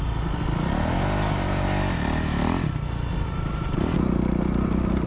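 Dirt bike engines running while riding, with the engine pitch rising and then falling back between about one and three seconds in. The sound changes abruptly about four seconds in to a steadier low engine note.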